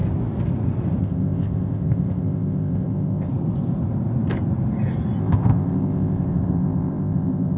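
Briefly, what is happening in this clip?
Steady low rumble of a moving vehicle, building gradually louder, with a few scattered clicks and knocks.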